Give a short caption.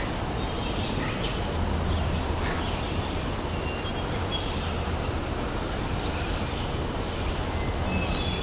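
Steady drone of insects in two high bands, with scattered short high chirps and a low rumble that comes and goes underneath.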